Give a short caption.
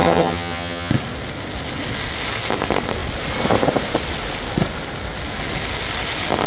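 Aerial fireworks bursting.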